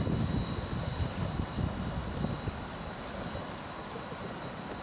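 Wind buffeting the microphone: a gusty low rumble, strongest in the first couple of seconds, then easing a little. A faint steady high whine runs under it.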